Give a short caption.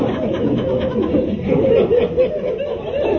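Studio audience laughing, a long, steady wave of laughter.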